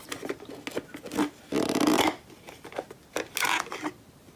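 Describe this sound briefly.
Cardboard packaging being handled: scattered taps, scrapes and rustles as a small earbuds box is turned over, slid out of its sleeve and its lid lifted.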